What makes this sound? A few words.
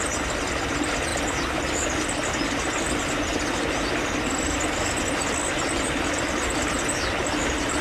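stream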